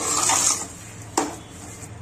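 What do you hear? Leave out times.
A perforated metal spatula stirring and scraping thick carrot kesari around a metal kadai as sugar is mixed in. It makes a series of irregular scrapes against the pan.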